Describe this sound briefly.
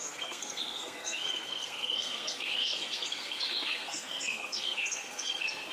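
A dense chorus of many small birds chirping and trilling, with calls overlapping continuously, over a steady wash of flowing water.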